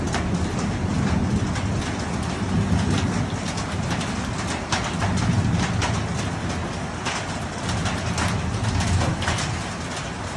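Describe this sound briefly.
Hailstorm: a dense, uneven stream of sharp hailstone impacts over a steady hiss of falling rain and hail.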